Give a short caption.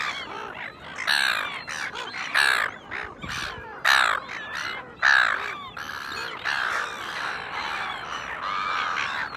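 A flock of silver gulls calling without a break, many harsh squawking calls overlapping one another.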